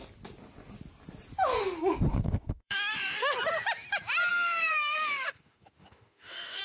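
A loud drawn-out cry falling steeply in pitch about two seconds in. Then a young goat kid and a baby girl trade long, wavering bleat-like yells, one call about three seconds in and another near the end.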